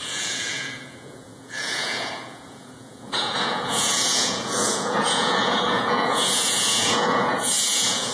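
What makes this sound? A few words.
person breathing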